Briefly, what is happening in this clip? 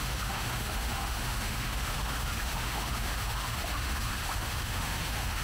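Bell-shaped fountain jet splashing steadily into its basin, an even rush of falling water, over a steady low rumble.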